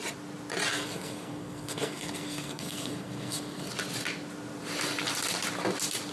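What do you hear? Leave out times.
Sheets of white card being handled on a cutting mat.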